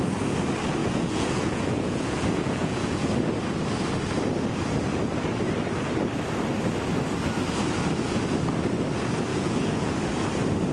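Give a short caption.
Ocean surf breaking and washing up the beach, with steady wind buffeting the microphone.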